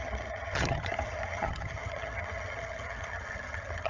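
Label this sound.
speargun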